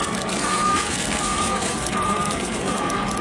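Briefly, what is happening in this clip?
Vehicle reversing alarm beeping.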